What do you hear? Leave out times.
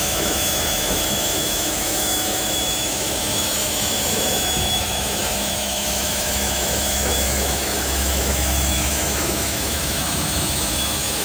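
An electric detailing tool running steadily: a constant hiss with a thin, steady high whine.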